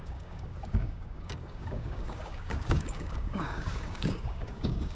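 Wind rumbling on the microphone over water lapping against a small boat's hull, with a few sharp knocks.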